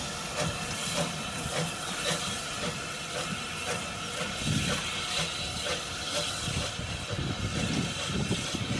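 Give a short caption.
LSWR T9 class 4-4-0 steam locomotive 30120 pulling away under steam: regular exhaust chuffs over a constant steam hiss.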